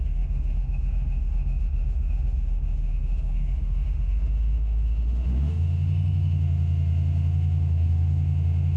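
1969 Dodge Super Bee's V8 engine heard from inside the cabin, running steadily at low speed. About five and a half seconds in, the engine note jumps up and holds higher as the car accelerates away.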